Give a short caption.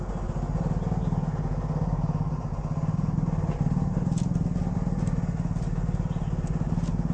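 A steady low motor-like rumble that swells and eases, with scattered faint clicks.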